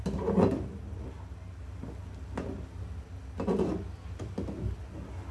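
Wooden spatula stirring chicken pieces through bubbling adobo sauce in a pan. There are two longer scraping strokes, about half a second in and about three and a half seconds in, with a few light knocks against the pan between them.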